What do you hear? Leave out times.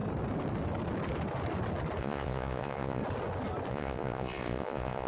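Steady, loud running noise of a moving train, heard from on board.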